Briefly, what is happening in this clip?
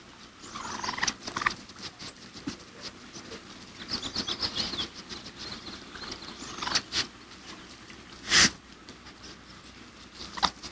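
Baby raccoons chirping and twittering in short, high-pitched runs while they clamber over each other.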